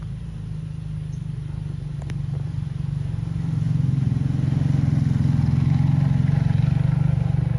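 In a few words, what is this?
engine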